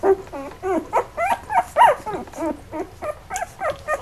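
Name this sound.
puppy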